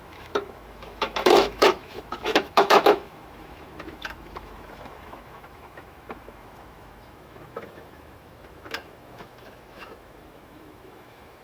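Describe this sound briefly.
Parts being handled under the hood of a switched-off engine.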